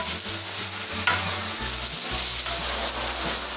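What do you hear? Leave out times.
Red lentils with sliced onion and green chillies frying in mustard oil in a nonstick kadai: a steady sizzle. A spatula scrapes and stirs through the dal against the pan for most of it.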